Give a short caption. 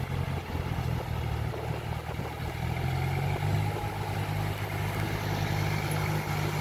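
Diesel tractor engine running steadily under load while puddling a flooded paddy field on iron cage wheels.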